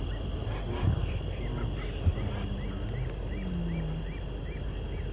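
Marsh ambience: a steady high insect drone, with a short chirping call repeated about twice a second and two soft knocks. It cuts off suddenly near the end.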